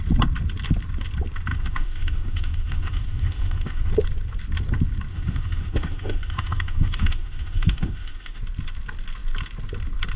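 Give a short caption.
Underwater ambience picked up by a camera in its waterproof housing: a steady low rumble of water moving against the housing, with scattered short clicks and crackles.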